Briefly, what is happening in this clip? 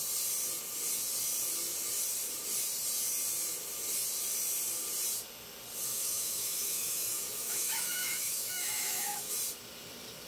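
Power tool grinding, a steady hissing rasp.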